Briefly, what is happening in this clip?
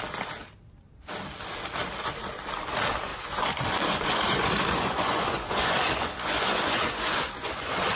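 Tissue paper crinkling and rustling as it is unfolded and lifted out of a gift box.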